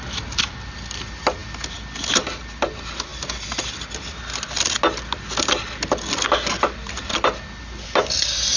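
Knife blade whittling a piece of wood, cutting and shaving it into a spoon handle: short, irregular slicing clicks, with a longer scrape about eight and a half seconds in.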